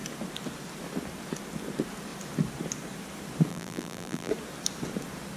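Footsteps crunching softly in fresh snow, one step after another at a walking pace, with a few faint high ticks.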